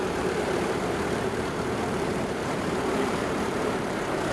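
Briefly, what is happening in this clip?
Large farm tractor's diesel engine running steadily as it drives slowly past close by, towing a parade-float trailer.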